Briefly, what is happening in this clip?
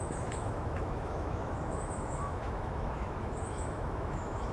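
Birds calling in woodland.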